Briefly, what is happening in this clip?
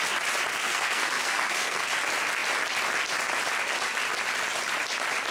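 Crowd applauding: many hands clapping steadily together.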